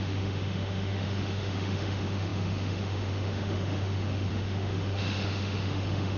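Single-head edge milling machine running as its milling head carriage travels along the edge of a clamped steel plate: a steady low machine hum under even mechanical noise. A brief higher whine rises over it about four and a half seconds in.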